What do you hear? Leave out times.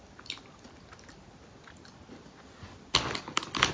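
Someone biting into and chewing ketchup-flavoured potato chips: runs of sharp crunches.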